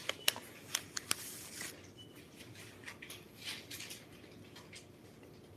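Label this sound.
clicks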